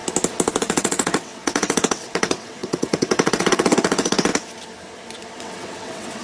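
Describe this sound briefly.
Steel hammer striking a steel piece on a small cast bench anvil, bending and flattening the metal.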